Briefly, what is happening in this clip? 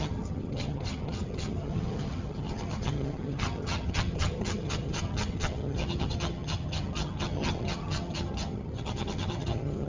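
A hand nail file rubbing across fingernails in quick, even back-and-forth strokes, in runs separated by short pauses.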